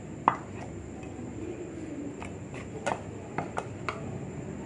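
A handful of light taps and clinks from a stainless steel mixer-grinder jar as it is handled, the loudest about half a second in and a few more near the three- to four-second mark.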